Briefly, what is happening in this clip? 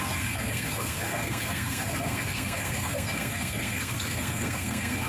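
Steady night forest ambience: insects trilling on several constant high pitches over an even, continuous rushing hiss.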